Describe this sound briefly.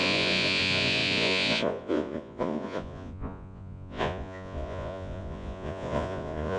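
Skateboard wheels rolling over brick paving and tarmac, the rolling swelling and fading, broken by several sharp clacks of the board popping and landing.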